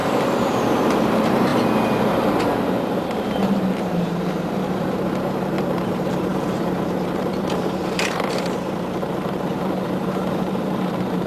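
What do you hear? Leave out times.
Scania CN94UA OmniCity articulated city bus heard from inside: the engine idles steadily while stopped.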